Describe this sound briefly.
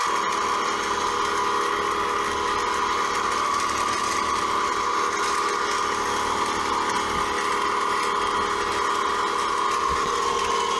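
CNC mini mill running a center-drilling program: the spindle motor whines steadily while the axes step through their moves.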